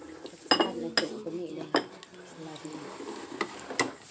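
Cutlery and ceramic dishes clinking on a dinner table, about five sharp clinks with a brief ring, the loudest about a second in.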